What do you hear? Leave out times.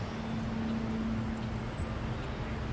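Steady low drone, one held tone with a weaker one beneath it, over an even haze of outdoor background noise.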